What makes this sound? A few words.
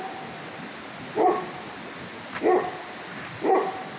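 dog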